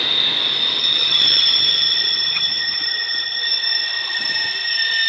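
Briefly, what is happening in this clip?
Train wheels squealing on the rails in several steady high-pitched tones as a Trenitalia regional train moves slowly through the station.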